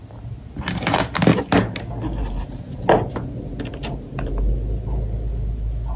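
Small cutters snipping thin lighting wire: several sharp clicks in the first two seconds and one more about three seconds in, with faint handling sounds between.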